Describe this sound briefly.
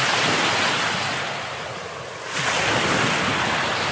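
Ocean surf breaking and washing up a sandy beach: a steady rush that swells and eases with each incoming wave.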